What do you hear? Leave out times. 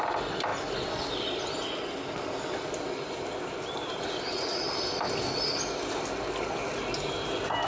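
Small pruning scissors snipping plant stems inside a terrarium: scattered sharp metallic snips, some in quick pairs or threes, over a steady low hiss.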